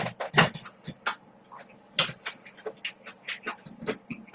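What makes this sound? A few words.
eating noodles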